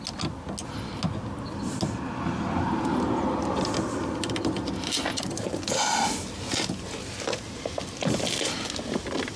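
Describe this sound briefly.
Scattered clicks, taps and small metallic rattles of hand work on a car door: self-tapping screws and a screwdriver handled while a speaker is fixed into its adapter in the door panel, with a few louder knocks.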